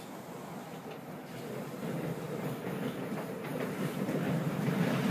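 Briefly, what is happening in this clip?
An SMRT C751B metro train running along its track, heard from inside the carriage: a steady rumble with a few faint clicks.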